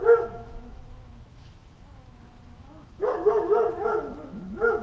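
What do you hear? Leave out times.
A dog barking in two bursts of several quick barks.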